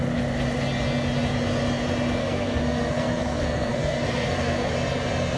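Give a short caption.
Claas Jaguar forage harvester and tractors running steadily while chopping silage corn: a continuous engine drone.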